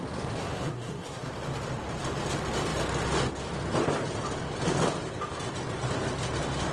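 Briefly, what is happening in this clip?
A tractor's engine running as it slowly pulls an Aveling-Barford road roller, whose steel drums rumble and clatter over the road, with a steady low engine hum throughout.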